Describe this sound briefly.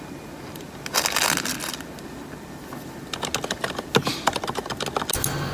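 Typing on a computer keyboard: a quick run of key clicks ending in two loud strokes.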